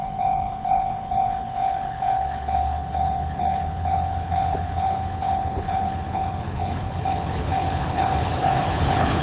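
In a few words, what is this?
crossing bell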